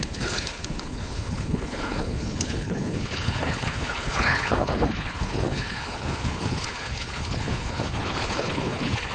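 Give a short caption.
Wind buffeting the action-camera microphone over the steady crunch of mountain-bike tyres rolling fast on a gravel trail, with frequent short knocks and rattles from the bike bouncing over stones.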